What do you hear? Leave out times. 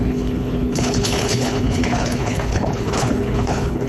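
Aussiedoodle puppy eating dry kibble from a stainless steel bowl: irregular crunching and clicks of kibble against the metal.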